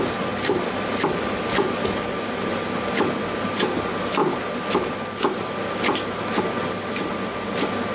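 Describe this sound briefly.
Chinese cleaver chopping green vegetable stalks on a thick wooden chopping block.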